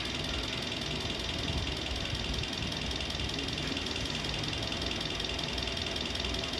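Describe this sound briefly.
A machine running steadily, with a fast, even pulsing and a high whine over a low rumble.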